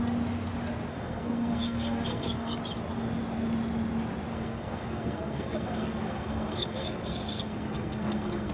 Soundscapes > Urban
Woman feeding squirrels
Woman calling squirrels to give them peanuts
woman, park, walk, recording, field